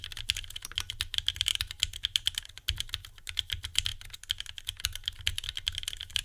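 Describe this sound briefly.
Fast, steady typing on a 60% mechanical keyboard built with lubed NovelKeys Cream linear switches on a zebrawood plate in a Mekanisk Fjell case, with GMK keycaps.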